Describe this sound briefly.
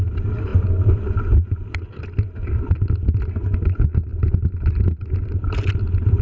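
Mountain bike rolling over a rough dirt and leaf-litter trail, heard through a bike-mounted action camera: a steady low rumble of wind and tyre noise, with frequent sharp rattles and knocks from the bike over bumps.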